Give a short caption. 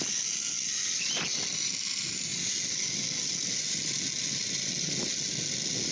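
Wind rushing and buffeting over a phone's microphone during a zip line ride, over the steady hiss of the trolley running along the cable.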